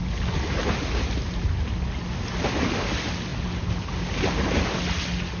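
Wind buffeting the microphone, a steady low rumble, with choppy water lapping in faint surges every second or so.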